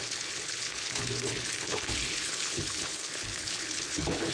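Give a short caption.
Ribeye steak sizzling steadily in its own juices and fat on the hot plate of an open electric waffle maker, with a few louder crackles spread through.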